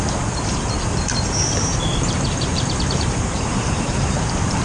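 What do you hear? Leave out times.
Low rumble of wind and water sloshing around a fishing kayak, broken by a few short, sharp clicks and knocks of handling.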